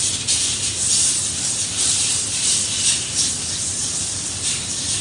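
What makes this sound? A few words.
cooking spray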